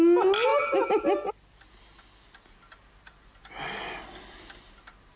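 A short burst of a man and a woman laughing, then a clock ticking steadily. A long breathy sigh comes about four seconds in.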